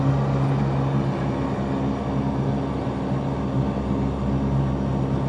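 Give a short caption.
John Deere 2038R compact tractor's three-cylinder diesel running steadily while mowing with its 72-inch mid-mount deck engaged.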